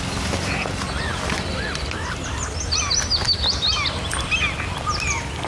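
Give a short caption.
Small birds chirping and singing in the background.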